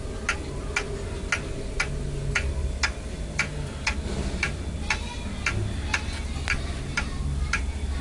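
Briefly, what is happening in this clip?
Seiko 30-day wind pendulum wall clock ticking steadily.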